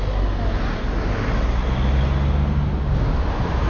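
Car engine and tyre noise from a car driving slowly along a town street, with a low engine hum that strengthens about one and a half seconds in as the car picks up speed.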